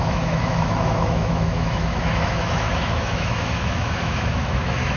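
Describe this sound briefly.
Twin-turboprop airliner's engines running steadily on the ground, a constant low hum under a broad rushing noise.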